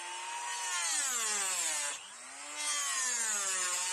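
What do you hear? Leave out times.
Handheld rotary tool with a thin cut-off disc cutting black kydex sheath material.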